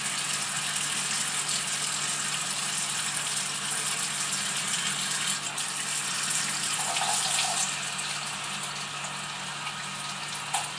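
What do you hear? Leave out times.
Kitchen tap running steadily into a bowl of buckwheat over a stainless steel sink while the grains are swished by hand and rinsed.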